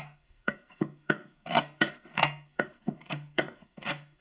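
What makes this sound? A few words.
file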